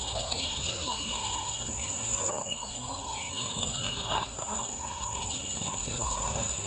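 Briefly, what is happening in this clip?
Wild birds chirping.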